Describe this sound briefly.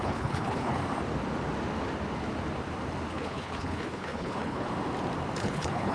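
Steady city street traffic noise, cars passing.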